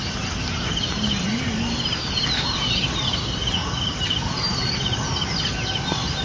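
Dusk countryside ambience: insects chirring in a steady high pulsing drone, with birds chirping over it.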